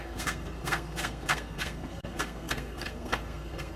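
Chef's knife coarsely chopping fresh coriander on a wooden cutting board: quick, even taps of the blade on the board, about three or four a second.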